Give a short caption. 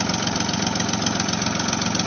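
Ford backhoe's engine running steadily.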